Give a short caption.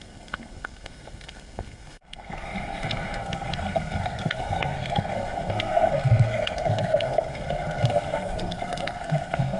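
Underwater sound picked up by a snorkeller's camera: a dense crackle of small clicks over a low water rumble.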